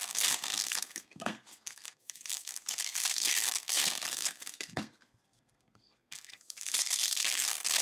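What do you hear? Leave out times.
2023 Bowman baseball hobby packs being torn open by hand, one after another.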